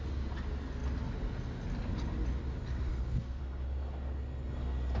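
Truck engine running at low speed with a steady low rumble as it tows a loaded dump trailer slowly over a dirt yard, heard with the driver's door open. A single short knock comes about three seconds in.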